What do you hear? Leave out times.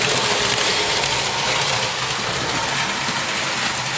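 Märklin model trains running on the layout's track: a steady whirring rumble of small electric motors and wheels on rail.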